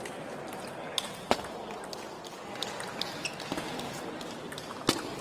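Table tennis rally: a ping-pong ball clicking off the bats and bouncing on the table at an irregular pace, with louder hits about one and a half seconds in and twice near the end.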